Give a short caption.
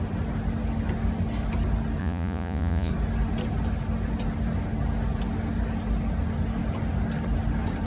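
Small metallic clicks and taps from two spanners working a 1/16-inch Swagelok compression nut tight, scattered irregularly throughout, over a steady low hum.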